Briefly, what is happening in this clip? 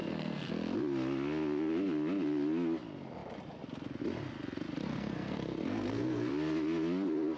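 Motocross bike engine heard up close from the rider's helmet camera during a lap of a dirt track.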